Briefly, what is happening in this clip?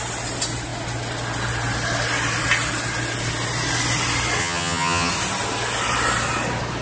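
Road traffic: motorcycles and cars passing one after another, their tyres hissing on the wet road, over the steady low hum of an engine running.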